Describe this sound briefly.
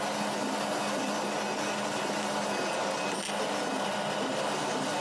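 TIG welding arc hissing steadily during a fusion weld of copper to stainless steel.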